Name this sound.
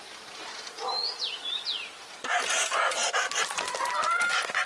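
rooster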